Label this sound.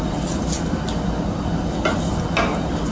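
scissors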